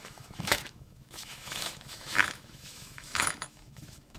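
A handful of rusty iron horseshoe nails clinking as they come out of a bag onto a wooden board: several separate sharp clinks and knocks, the loudest about two and a half seconds in.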